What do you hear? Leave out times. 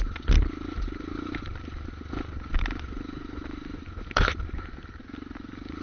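Dirt bike engine running at a fairly steady, low pace while riding a rough, muddy trail.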